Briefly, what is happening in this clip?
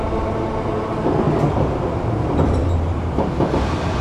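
Warsaw metro train slowing into a station, heard from inside the car.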